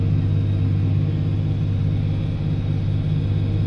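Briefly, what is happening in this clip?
John Deere 4055 tractor's six-cylinder diesel running steadily under load, driving a New Holland pull-type forage chopper that picks up and chops wheat straw, heard from inside the tractor cab as a steady low drone.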